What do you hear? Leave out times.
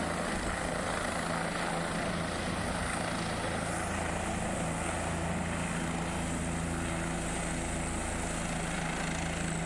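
Light turbine news helicopter hovering low over a grass field and settling in to land: a loud, steady rotor chop and turbine whine.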